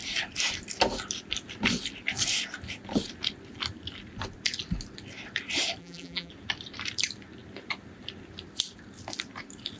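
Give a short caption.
Close-miked eating of chicken liver and gizzard curry with rice, green chillies and raw onions: a steady run of biting and chewing, with many sharp, wet mouth clicks and crunches.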